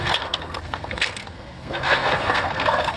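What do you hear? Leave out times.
Green-lipped mussels being washed by hand in a metal basin of water.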